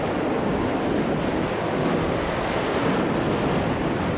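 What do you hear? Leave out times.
Whitewater rapids rushing and splashing around an inflatable kayak, a loud, steady wash of water that swells and eases a little, with wind buffeting the microphone.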